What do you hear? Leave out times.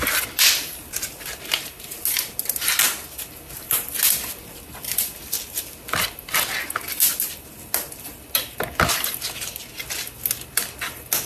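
Knife cutting through rolled-up sweet potato leaves and stems.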